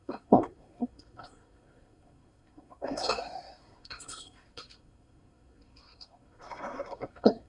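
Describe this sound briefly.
Metal clinks and taps of a spanner and nut being worked on a front shock absorber's mounting stud.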